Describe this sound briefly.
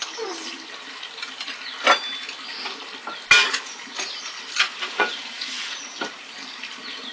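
Scattered clinks and knocks of metal cooking pots, dishes and firewood being handled, with the faint crackle of a wood fire underneath.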